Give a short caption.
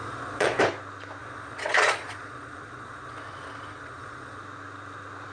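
Light knocks on a stainless steel sink drainboard as a mustard tube and a fork are handled and set down.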